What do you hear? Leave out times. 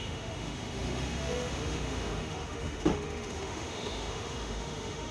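Street traffic noise, with vehicle engines running.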